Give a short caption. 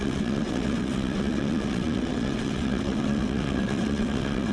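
Freight train of container wagons, hauled by an electric locomotive, coming up and passing a level crossing at close range.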